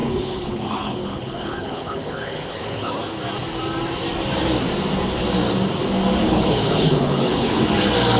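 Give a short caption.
Distant dirt late model race cars' V8 engines running on the oval, faint.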